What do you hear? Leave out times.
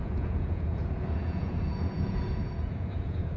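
Freight train of tank cars rolling slowly past, with a steady low diesel locomotive rumble.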